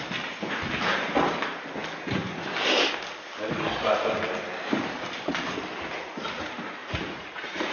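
Footsteps on a hard indoor floor, irregular, with faint low speech in places.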